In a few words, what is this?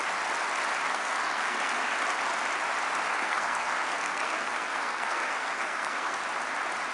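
applause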